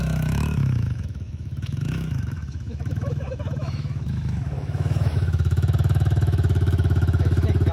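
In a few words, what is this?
dirt bike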